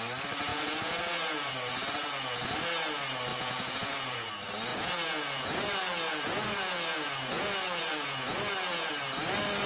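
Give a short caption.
Yamaha RX-King two-stroke single, bored to 140 cc, revved repeatedly through a drag-spec expansion-chamber exhaust.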